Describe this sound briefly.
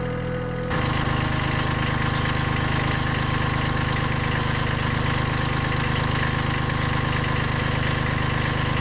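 Compact tractor engine running as the tractor drives with a front loader.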